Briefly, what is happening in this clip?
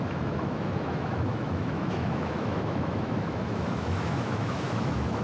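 Shallow lagoon water sloshing and splashing around a man wading in the sea.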